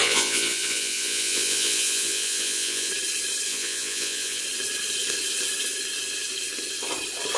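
Curry leaves and a dried red chilli hitting hot ghee in a tadka of mustard seeds, cumin and nigella: a sudden loud sizzle that keeps going steadily as the leaves fry. A light clink near the end as the steel plate covering the pan is handled.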